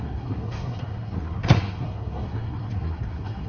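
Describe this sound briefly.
Chicken afritada sauce boiling steadily in a steel wok, a continuous bubbling and hissing over a low hum.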